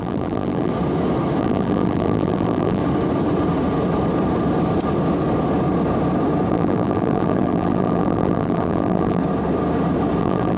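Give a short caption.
Steady cabin noise of an Airbus A320 in cruise.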